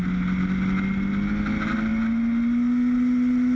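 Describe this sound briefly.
Sportbike engine running at speed under wind rush, heard from an onboard camera, its pitch rising and falling slowly as the bike drives through and out of corners.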